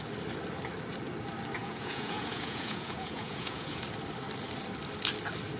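Steady outdoor background hiss with light crackling, and one sharp snap about five seconds in.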